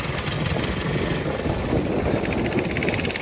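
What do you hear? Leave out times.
Motorboat engine running on the river, a steady mechanical drone with water and wind noise.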